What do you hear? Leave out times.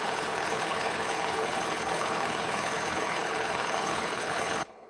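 Metal clicks and clinks, a couple of them ringing briefly, as an end mill is handled in its collet chuck.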